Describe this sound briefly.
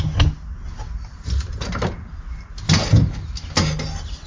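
Scattered light knocks and rustles of handling and movement inside a car cabin.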